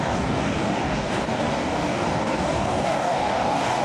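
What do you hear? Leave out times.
Freight train of container flat wagons rolling past, with a steady noise of steel wheels running on the rails.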